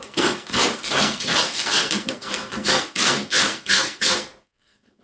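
A kitten digging in cat litter in a litter box: a quick run of scratchy raking strokes, about three or four a second, that stops about four and a half seconds in, with one more stroke near the end.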